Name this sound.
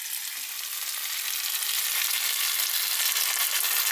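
frying pan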